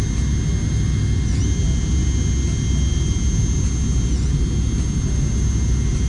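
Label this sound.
3D printer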